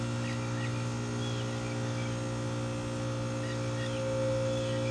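American Standard heat pump running steadily in its defrost cycle, the compressor giving a loud, even hum with a low drone and several steady higher tones while the outdoor fan stands still. Faint bird chirps come now and then over the hum.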